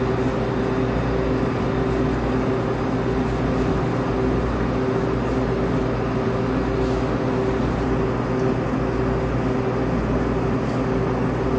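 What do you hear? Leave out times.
A steady, unchanging droning hum at a constant pitch, with no beat or breaks.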